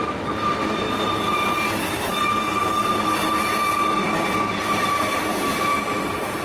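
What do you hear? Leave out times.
Freight train of covered hopper cars rolling slowly around a tight curve, its wheels giving a steady high-pitched flange squeal over the rolling noise of the cars.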